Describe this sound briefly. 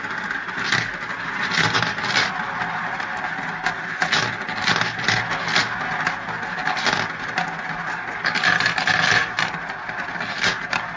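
Marbles rolling around the clear plastic funnel bowls of a marble run, a steady rolling rattle with frequent clicks as they knock together and drop into the centre tubes.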